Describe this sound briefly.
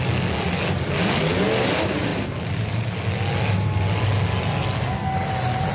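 Demolition derby cars' engines running and revving in pitch in a loud, continuous din.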